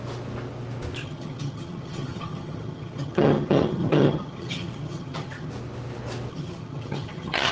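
Kitchen clatter of cutlery and dishes: three sharp knocks in quick succession about three seconds in and one more near the end, over a steady low hum.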